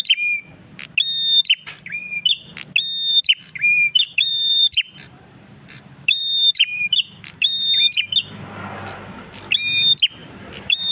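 Caged prenjak kristal singing hard: a fast string of sharp whistled notes, each a high note stepping down to a lower one, about two a second. There is a short break about two-thirds of the way through.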